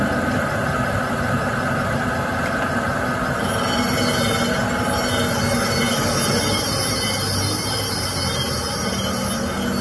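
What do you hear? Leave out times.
Crankshaft grinding machine grinding a crankshaft journal under a coolant stream: a steady machine hum with grinding hiss and a thin whine.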